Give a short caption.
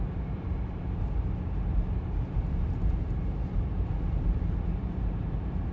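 Steady low rumble of a car driving on the road, heard from inside the cabin: engine and tyre noise.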